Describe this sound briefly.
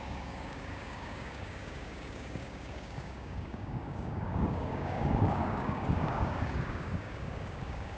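A steady engine hum runs under wind on the microphone.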